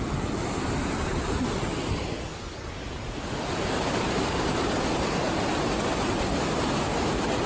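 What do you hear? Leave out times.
A rushing mountain creek, white water running fast over rocks below a waterfall.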